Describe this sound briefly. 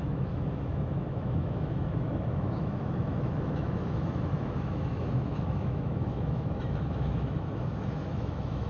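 Distant city traffic.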